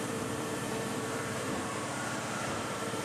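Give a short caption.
Hankook VTC 85R CNC vertical turning lathe running with its chuck spinning.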